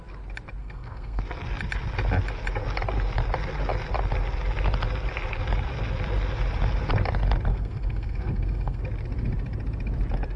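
Mountain bike rolling along a paved trail, picked up by a handlebar-mounted camera: a steady low rumble of wind and tyre noise, with a hiss and many small rattling ticks from the bike and mount.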